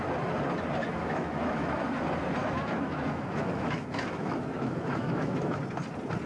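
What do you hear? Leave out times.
Mine tramway cars running on rails through a tunnel: a steady rumble and clatter of the wheels.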